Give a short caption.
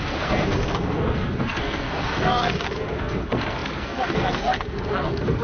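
Wind on the microphone and water rushing past a rowing quad shell, surging with each stroke.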